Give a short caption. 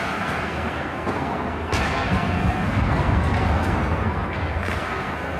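Ice hockey play: skates scraping the ice under a steady hiss, with about five sharp cracks of sticks, puck and boards.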